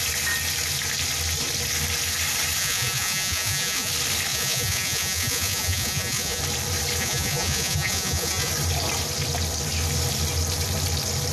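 Chopped tomatoes sizzling in hot oil with whole spices in an aluminium kadai: a steady frying hiss, with a steel spatula now and then scraping the pan as they are stirred.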